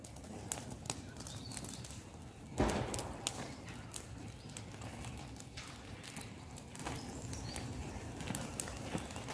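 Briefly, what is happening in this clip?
Campfire crackling.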